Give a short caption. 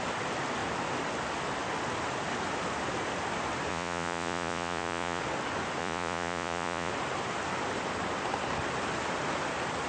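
Steady rushing of flowing water, an even, unbroken noise.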